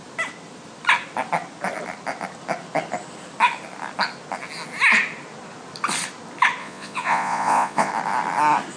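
Shih Tzu puppy giving a run of short grunts and whiny yips, the loudest about four and a half seconds in, then a longer grumbling growl over the last two seconds.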